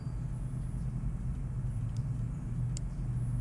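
Steady low background hum with no other activity, and one faint short click about two and a half seconds in.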